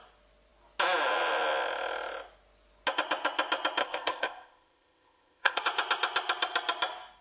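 Tokay gecko calling. One sustained harsh call about half a second in is followed by two loud rapidly pulsing trills, each about a second and a half long, with short gaps between them.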